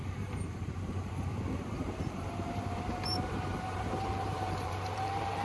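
Heavy diesel construction machine running steadily with a low hum, and a faint whine slowly rising in pitch from about two seconds in.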